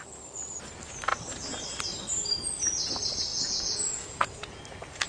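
Birds chirping in short high calls, with a fast trill from about one and a half to four seconds in. A few soft clicks come from a metal spatula stirring thick rice and milk in a clay pot.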